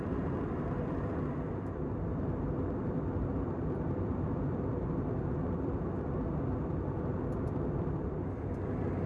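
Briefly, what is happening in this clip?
Steady in-flight cabin noise of a jet airliner.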